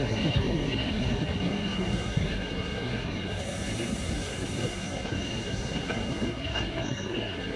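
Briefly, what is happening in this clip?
Passenger train rolling away over the rails, its wheel-and-rail noise fading gradually as it recedes, with a steady high whine from the wheels and a few short sharp noises along the way.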